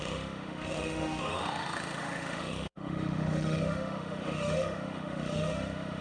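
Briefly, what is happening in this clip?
Engine of a water pump running steadily at a constant speed, draining the pond.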